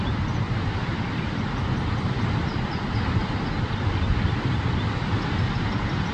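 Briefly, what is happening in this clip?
Huka Falls on the Waikato River: a steady rushing of fast water pouring over the falls, an even noise heaviest in the low end.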